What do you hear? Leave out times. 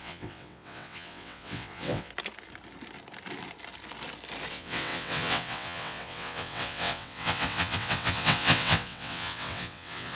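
Plastic bag of frozen mixed vegetables crinkling as it is shaken out, with the frozen corn, peas and carrots clattering into a crock pot in quick clicks.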